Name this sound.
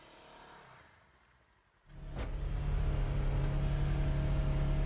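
UTV engine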